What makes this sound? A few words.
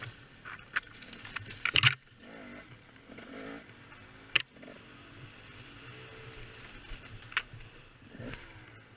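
dirt bike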